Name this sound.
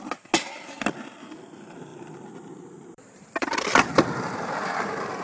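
skateboard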